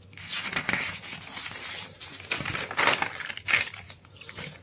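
Paper rustling and crinkling as the pages of a notebook are turned over, with a few louder crackles partway through.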